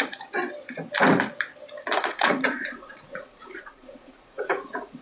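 Protective plastic film being peeled off a plastic RC truck body, crinkling and crackling in irregular bursts.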